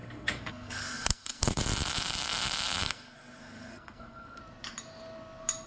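Steel parts clinking and knocking as a shock-mount plate is set in place, with one sharp knock about a second in. Then comes a welder's tack: a loud crackling hiss lasting about a second and a half.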